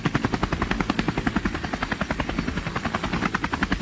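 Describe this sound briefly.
Steady rotor noise of the aircraft carrying the camera: a loud, fast, even buzz that holds unchanged throughout.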